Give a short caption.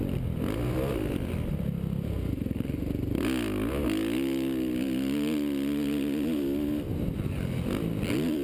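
Honda CRF450R's single-cylinder four-stroke engine being ridden hard on a dirt motocross track, revving up and down over and over.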